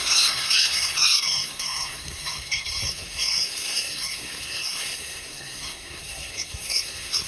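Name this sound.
puppy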